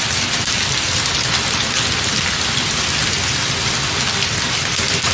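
Steady low hiss with a few scattered light ticks and clicks.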